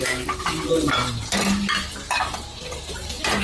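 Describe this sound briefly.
Repeated, irregular clinks and knocks of a metal ladle against small single-serving katsudon pans as broth is ladled in, over a steady low hum.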